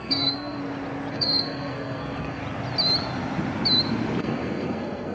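Short high bird chirps, about one a second, over a steady rushing wash, with a low held note underneath.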